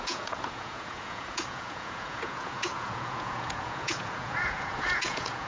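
Footsteps on dry twigs and stones of a creek bed: sharp, irregular snapping clicks about once a second. There are two short high chirps about four and a half and five seconds in.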